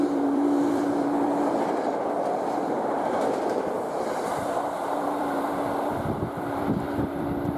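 Electric-hauled passenger train passing at speed alongside a platform: a steady rush of coaches and wheels on the rails, with a low steady hum that fades out around two and a half seconds in and returns about two seconds later. Near the end comes a heavier rumble with wheel clacks.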